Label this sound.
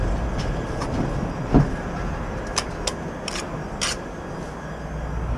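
trowel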